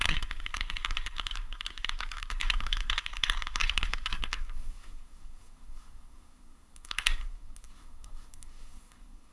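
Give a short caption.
Fast, continuous typing on a Tofu60 custom 60% mechanical keyboard with lubed Akko CS Radiant Red linear switches, PBT keycaps and an aluminium plate, its PCB tape-modded and foamed.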